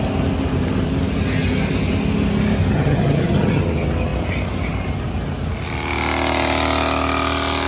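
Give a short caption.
A motor engine running loud.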